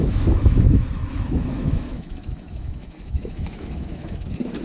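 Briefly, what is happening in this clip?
Mountain bike tyres rolling over a sandy dirt track, a rough low rumble with wind buffeting the helmet or chest camera's microphone.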